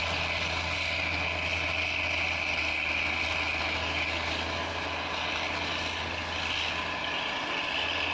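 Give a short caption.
Snowcat diesel engines running steadily as the piste groomers drive off along the slope, the sound slowly fading as they move away.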